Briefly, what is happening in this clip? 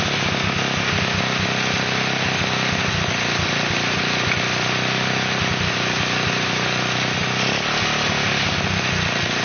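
Honda CL70's small single-cylinder four-stroke engine running steadily on its stand.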